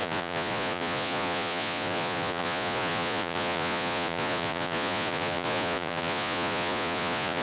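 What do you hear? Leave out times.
Steady, even rushing noise of wind and water around a moving glacier cruise boat, heard on its open deck.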